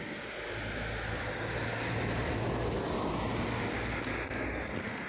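A car driving past on the road, its tyre and engine noise swelling to a peak about halfway through and then fading away. A few light clicks come near the end.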